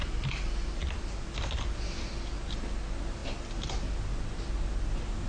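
Computer keyboard keys being typed, a password entered at a sudo prompt: a run of irregular keystroke clicks, the loudest about three and a half seconds in, over a steady low hum.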